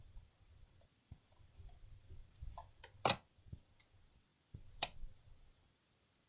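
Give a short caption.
The sheet-metal case of an HP desktop PC power supply being handled and turned over on a workbench: scattered sharp clicks and knocks, a few much louder than the rest, over low rubbing and handling noise.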